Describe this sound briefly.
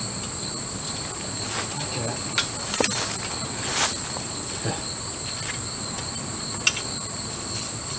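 A steady high-pitched insect drone throughout, with scattered sharp clicks and knocks as the metal frame and cable of a Summit Viper climbing tree stand are handled and fitted around a tree trunk.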